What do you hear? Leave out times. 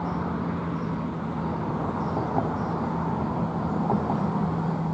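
Outdoor street ambience.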